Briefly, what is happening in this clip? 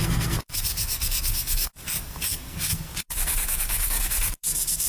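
Coloured pencil shading on sketchbook paper, with a steady scratchy rubbing from the strokes.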